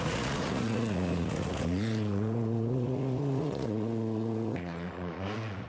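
Mitsubishi Lancer Evolution IX rally car's turbocharged four-cylinder at full throttle, passing close on a gravel stage with gravel spraying. The engine note drops as it goes by about one and a half seconds in, then climbs steadily as it pulls away. About four and a half seconds in, the sound cuts abruptly to a fainter rally car engine rising and falling in pitch.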